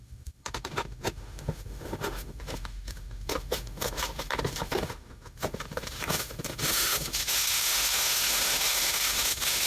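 Cardboard mystery-box packaging being handled, with scattered clicks and crinkles, then a long steady tear of about three seconds as a perforated cardboard compartment is ripped open, stopping suddenly near the end.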